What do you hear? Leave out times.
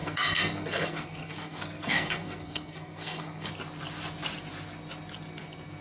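Metal fork clinking and scraping on a ceramic plate as the last bite of noodles is scooped up and the fork is set down.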